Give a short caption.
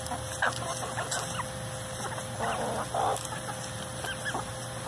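A flock of hens clucking softly while feeding, with scattered short sharp taps and chirps as they peck at food in a bowl.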